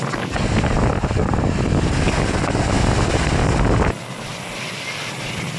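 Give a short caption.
Small waves breaking and washing up a beach, with wind buffeting the microphone.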